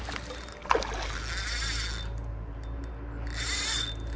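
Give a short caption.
Fly reel's click-and-pawl ratcheting in irregular bursts as a hooked trout pulls line, over a steady low rumble.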